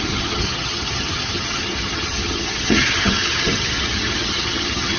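Thin marinated chicken breast fillets sizzling as they fry in a little hot oil in a frying pan. The sizzle swells about two and a half seconds in as another fillet is laid in.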